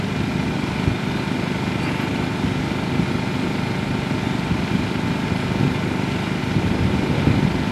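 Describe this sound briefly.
Distant electric RC aerobatic plane, a Plettenberg Orbit 30-10 motor driving through an Adverrun SingleDrive, its propeller giving a steady faint drone and whine that shifts in pitch as it manoeuvres. A few gusts of wind hit the microphone.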